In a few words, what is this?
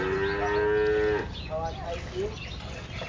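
cow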